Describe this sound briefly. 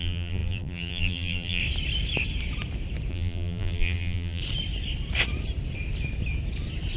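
Small birds chirping and twittering over a steady low background rumble.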